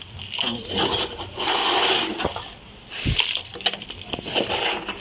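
Loose potting soil being scooped from a plastic cup into a plastic plant pot and pressed down by hand: uneven bursts of rustling and scraping, with one dull knock about three seconds in.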